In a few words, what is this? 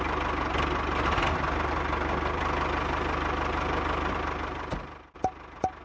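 tractor engine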